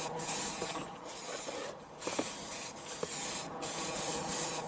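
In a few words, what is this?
spray can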